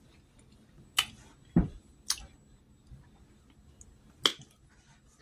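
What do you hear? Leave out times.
Close-miked eating sounds from fingers working boiled eggs in a bowl of butter sauce.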